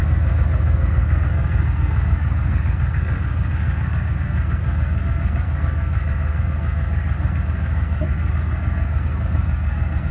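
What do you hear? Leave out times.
Pickup truck engine idling steadily.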